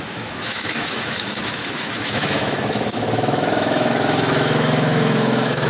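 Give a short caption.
Thin tin cans and a stainless-steel scouring pad being handled and pressed together by hand: scattered sharp metallic clicks and taps with some scraping.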